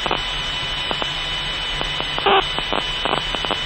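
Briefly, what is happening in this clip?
Low-level military radio channel between transmissions.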